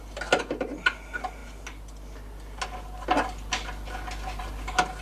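MGB gearbox dipstick being pushed back into its filler tube: a series of light metallic clicks and taps. Several come quickly about half a second to one and a half seconds in, and a few more follow at about three and a third, three and three-quarter and five seconds.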